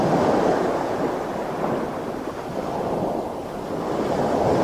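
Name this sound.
sea waves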